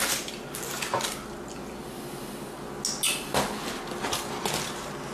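Paper takeout box and its wax-paper liner being handled: a few short crinkles and taps, the loudest cluster about three seconds in.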